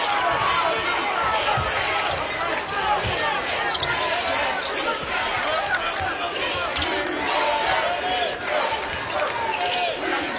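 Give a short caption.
Basketball dribbled on a hardwood court over steady arena crowd noise, with many voices blending together.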